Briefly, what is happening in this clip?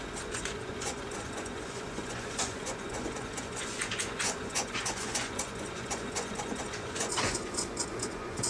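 Utility knife blade scraping and cutting screentone on a manga page: runs of quick, light scratching strokes with short pauses between them.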